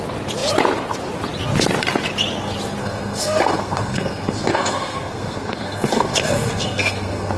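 Tennis rally on a hard court: tennis balls struck by rackets back and forth, about six sharp hits roughly a second apart, with players' footsteps between them.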